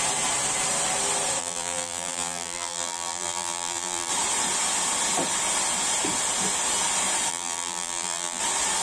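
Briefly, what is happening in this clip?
Large sawmill band saw running steadily: a continuous machine noise with a high hiss that does not change.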